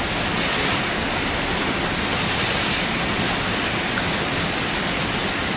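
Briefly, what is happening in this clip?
Steady rain falling on standing water, a dense, even patter of drops on the water's surface.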